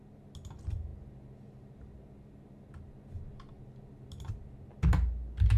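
Computer keyboard keystrokes: a few scattered key clicks, then a quicker, louder run of keys with a dull thump about five seconds in.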